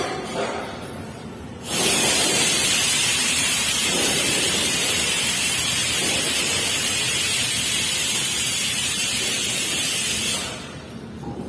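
A loud, steady hiss that cuts in suddenly about two seconds in and stops shortly before the end.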